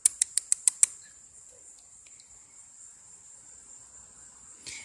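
A quick run of six sharp clicks in the first second, followed by a steady high-pitched buzz of crickets.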